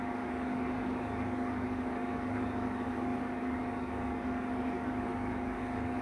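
Steady electrical hum over a faint background hiss, unchanging throughout.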